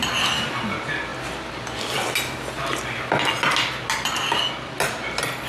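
Metal spoons scraping and clinking against a stainless steel rice bowl and an earthenware ttukbaegi bowl, with a quick run of sharp clinks in the middle.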